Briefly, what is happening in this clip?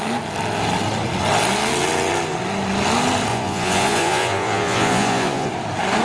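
Several demolition derby pickup truck engines revving up and down over one another as the trucks accelerate, back up and ram each other.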